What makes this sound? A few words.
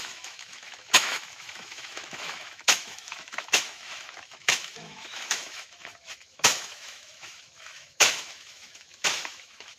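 machete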